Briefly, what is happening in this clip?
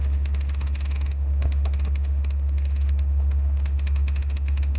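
Curved hand topiary shears snipping a hedge: a fast, dense run of crisp metal clicks, over a steady low rumble.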